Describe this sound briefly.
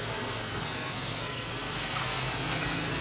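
Steady street traffic noise with passing motorbikes and cars, and a few sharp clinks of a steel ladle against steel pans and bowls.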